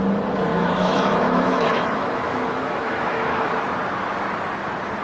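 A motor vehicle passing in city traffic: engine hum and tyre noise swell over the first two seconds, then fade back into steady traffic noise.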